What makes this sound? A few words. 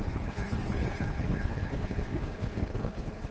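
kart engine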